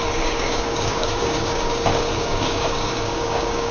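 Steady workbench background noise: a soft hiss with a constant electrical hum tone, and a few faint ticks.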